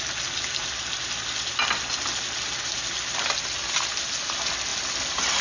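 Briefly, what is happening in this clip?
Goat ribs and sliced onions sizzling as they fry in oil in a frying pan, with a wooden spatula stirring them and knocking against the pan now and then.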